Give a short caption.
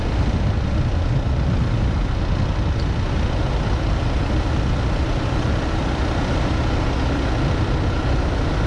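Steady ride noise from a moving road vehicle: engine hum and tyre noise on asphalt under a heavy wind rumble on the microphone.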